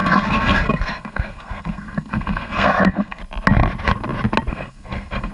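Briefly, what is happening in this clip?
Footsteps crunching through snow at a steady walking pace.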